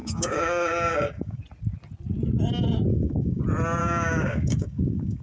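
A young goat bleating three times: a call of about a second, a short one, then another of about a second, over a steady low rumble.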